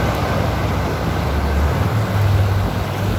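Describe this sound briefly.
Small waves washing up on a sandy beach.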